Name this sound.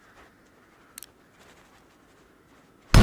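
blast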